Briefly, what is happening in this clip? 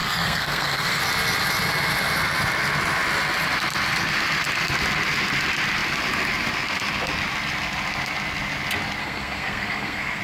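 N-scale (1:160) model of a DB class 403 electric multiple unit running along the layout track.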